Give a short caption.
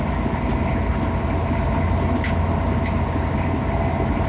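Inside a coach of a Hitachi Class 802 bi-mode train running at speed: a steady low rumble with a steady whine from the running gear and engines. Over it come frequent sharp, irregular clicks, which the uploader puts down to loud rattles from the new coach's fittings.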